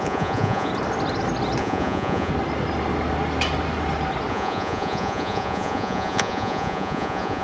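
Class 745 electric multiple unit, a Stadler FLIRT, approaching: a steady low rumble with a faint constant hum. Faint high chirps sit over it, and two sharp clicks come about halfway and near the end.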